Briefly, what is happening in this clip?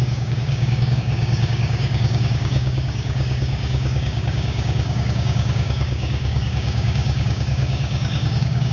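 2007 Harley-Davidson Electra Glide Classic's 1584 cc (96 cu in) air-cooled Twin Cam V-twin idling steadily, a fast, even low pulse with no revving.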